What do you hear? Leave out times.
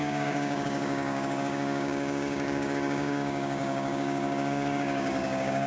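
Arctic Cat ZR snowmobile's two-stroke engine, heard from the seat while riding.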